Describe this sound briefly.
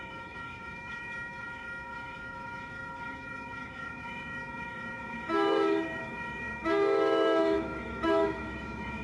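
An approaching Coaster commuter train sounds its horn in five blasts.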